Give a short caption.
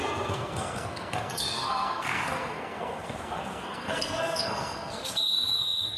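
Live basketball game in a gym: sneakers squeaking in short high chirps on the hardwood court and a basketball bouncing, under indistinct players' voices in the echoing hall.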